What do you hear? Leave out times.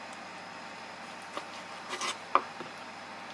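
A few scattered soft taps and wet squelches from a kitchen knife and fresh squid being handled on a plastic cutting board.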